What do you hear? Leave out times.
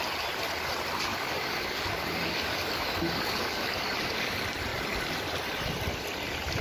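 Clear, shallow river running over a stony bed and small rapids: a steady rush of water.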